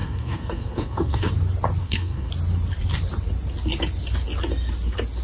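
Close-up chewing of sticky rice with mackerel chili paste: a run of small wet mouth clicks and smacks.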